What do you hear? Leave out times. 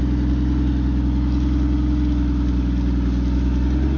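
Jeep CJ5's engine running at a steady low speed.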